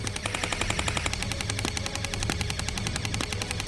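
PTS Magpul PDR-C airsoft electric gun firing on full auto: a rapid, even rattle of its gearbox cycling shot after shot, with a few louder cracks among the shots. The firing cuts off near the end.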